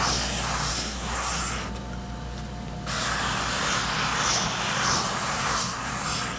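Pencil scratching across sketchbook paper as wavy lines are drawn: a steady dry hiss that stops for about a second when the pencil is lifted, then starts again for the next wavy line.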